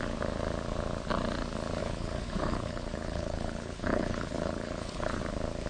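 Tabby kitten purring steadily while being stroked, with louder swells every second or so.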